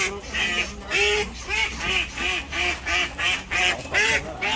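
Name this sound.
duck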